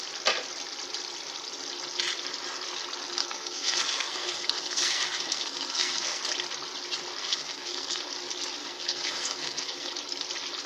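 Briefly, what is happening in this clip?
Chicken korma simmering in an open steel pan: a steady bubbling sizzle with frequent sharp pops, over a steady low hum.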